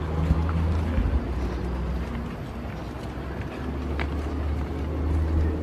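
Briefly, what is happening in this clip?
Low rumble of motor traffic on the street.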